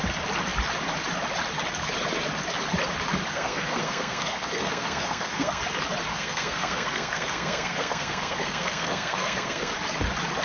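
River water running steadily, an even rushing hiss, with a few faint small ticks.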